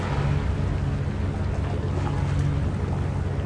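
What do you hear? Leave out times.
Seaside ambience: small waves on the shore and wind on the microphone, over a steady low hum.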